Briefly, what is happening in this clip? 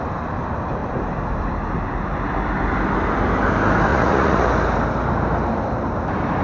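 Road traffic: lorries and cars passing, their diesel engines swelling and fading one after another.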